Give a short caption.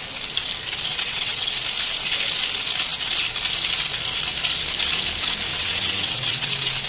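Egg-soaked bread slices sizzling as they fry in hot desi ghee in a nonstick frying pan.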